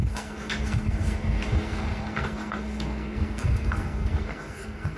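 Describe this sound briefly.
Plastic spray bottle being handled as its trigger-sprayer head is screwed on.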